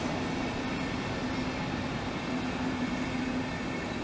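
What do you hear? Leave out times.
Passenger train coaches rolling past on the rails: a steady rumble with a humming tone.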